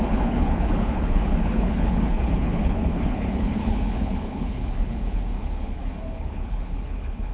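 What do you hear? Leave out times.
A train passing through the station on the next track, heard from inside a stopped commuter train.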